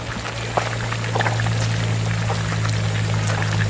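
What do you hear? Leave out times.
River fish deep-frying in hot oil: a dense, steady crackle and sizzle of small pops.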